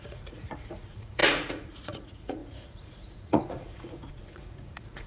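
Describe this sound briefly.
A handful of knocks and clatters of hard objects being handled and set down on a tabletop while a pop-gun target tube is set up: about four separate knocks.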